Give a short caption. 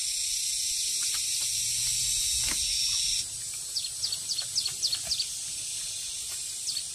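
Steady high-pitched insect drone in the undergrowth.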